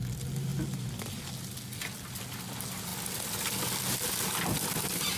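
Footsteps crunching and rustling through dry grass, dead leaves and brush, getting louder about three and a half seconds in, over a low steady hum from the idling pickup truck's engine.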